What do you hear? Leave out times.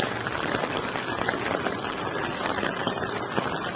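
Soft, steady hiss of heavy rain falling on standing floodwater, with faint scattered patters.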